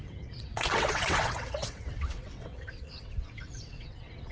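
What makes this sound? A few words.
water splash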